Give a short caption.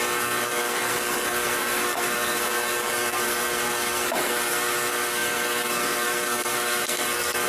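Steady electrical mains hum with a few faint, sharp clicks of a screwdriver working against small metal engine parts.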